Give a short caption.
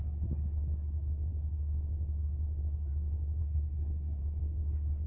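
A steady low rumble.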